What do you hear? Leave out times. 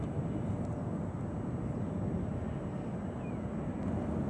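Jet airliner engines running at an airport, heard as a steady low rumble, with a few short clicks over it.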